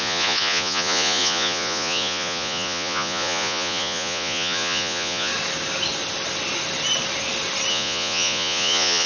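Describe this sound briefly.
Insects trilling steadily on one high, even pitch, slowly getting louder.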